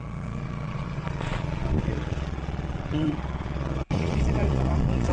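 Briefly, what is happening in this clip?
Engine hum and road noise from a moving vehicle on a highway, in several short cuts, with wind on the microphone.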